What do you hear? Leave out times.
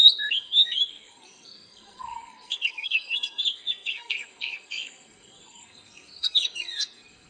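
Oriental magpie-robin singing.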